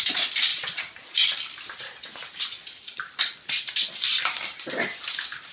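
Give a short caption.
Two dogs, a Jack Russell terrier puppy and a larger dog, play-fighting: claws click and scrabble on a hard tiled floor throughout, with a few short yips and whimpers in bursts.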